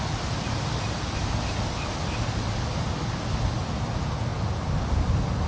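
Outdoor ambience dominated by wind buffeting the microphone, an uneven low rumble, over a steady background hiss.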